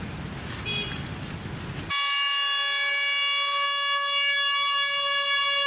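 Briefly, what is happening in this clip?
Road traffic noise from motorbikes and cars at a level crossing.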